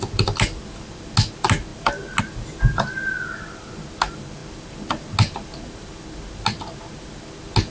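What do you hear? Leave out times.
Keys of a 60% keyboard being pressed.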